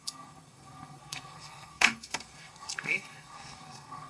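Small metal clicks and clinks from a thin copier charging grid and pliers as the grid is stretched and hooked onto its corona electrode, a few separate clicks with the loudest about two seconds in.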